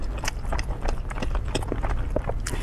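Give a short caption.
A person biting and chewing a sauce-glazed chicken drumstick right at a clip-on microphone, with many short, sharp mouth clicks and chewing noises throughout.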